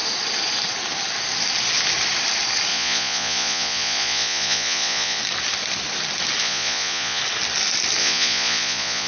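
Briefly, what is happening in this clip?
Pork and bell pepper skewers sizzling and crackling on a wire grill, a dense steady hiss.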